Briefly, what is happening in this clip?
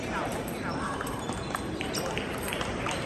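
Table tennis balls clicking sharply and irregularly off bats and tables, from a rally and from the many neighbouring tables, over the steady chatter of a busy hall.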